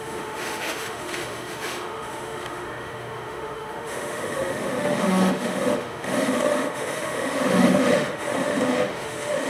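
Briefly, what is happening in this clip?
Spindle gouge cutting a Banksia pod spinning on a wood lathe.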